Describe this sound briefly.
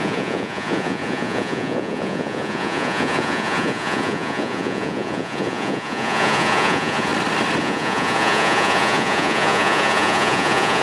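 Ride-on thermoplastic road marking machine running steadily as it lays a line, its engine giving a steady mechanical noise.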